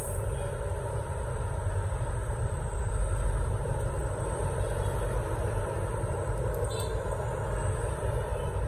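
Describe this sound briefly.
Steady low rumble and hum of background machinery or traffic.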